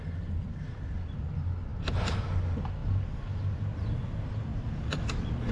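Low, steady wind and road rumble on the microphone of a bicycle rolling along a paved road, with a few sharp clicks, two of them in quick pairs about a second apart.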